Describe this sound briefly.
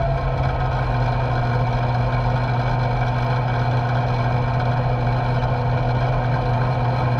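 Diamond T 980 truck's engine running steadily while the truck drives along, with a higher whine that drifts slowly in pitch.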